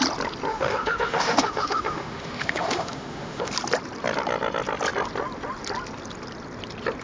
Montereau-Fault-Yonne, France - Swans
On the river Seine, swans come and want to eat me.